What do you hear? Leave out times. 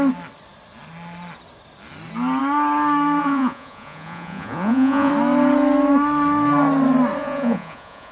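Aussie Red dairy cows mooing again and again, about ten long calls that each rise and fall in pitch, some louder and some fainter, from cows waiting to be milked.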